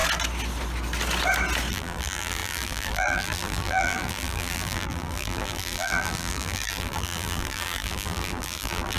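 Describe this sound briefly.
Scissors cutting construction paper: repeated snips with crinkling and rustling of the paper sheets as it is bent and turned.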